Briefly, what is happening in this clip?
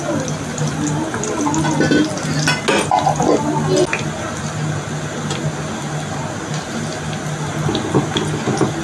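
Patra pieces shallow-frying in oil in a kadhai: a light sizzle with scattered small crackles and pops.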